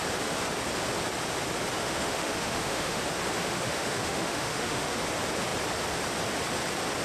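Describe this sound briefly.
Small waterfalls cascading over mossy ledges into a stream: a steady rush of falling water.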